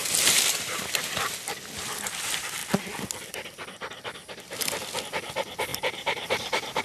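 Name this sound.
dog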